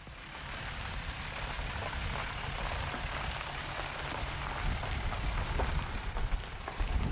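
Dodge Ram 2500 pickup with a Cummins turbo-diesel driving past on a gravel road: low engine rumble with tyres crunching and popping over loose gravel, growing louder as it passes and moves off.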